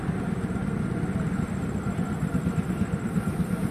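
Steady low drone of a small engine running, with a rapid fine flutter and no change in pitch.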